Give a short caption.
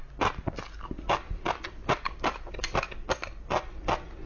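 Close-miked chewing of black fish roe.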